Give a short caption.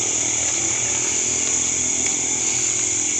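Steady chorus of crickets and other night insects, a continuous high-pitched trill that never breaks.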